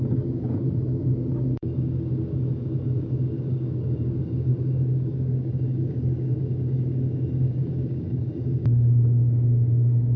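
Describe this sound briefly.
Passenger airliner cabin noise: a loud, steady low engine drone with air hiss.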